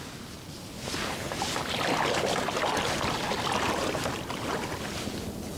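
Legs wading through knee-deep lake water, sloshing and splashing with each step. It starts a second or so in, is loudest in the middle, and eases off toward the end.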